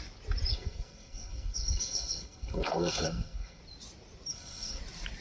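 A hooked mrigal carp splashing and thrashing at the surface as it is pulled in on a hand line, with irregular low thumps and rustles of the line being handled. Birds chirp, and a short cry sounds about halfway through.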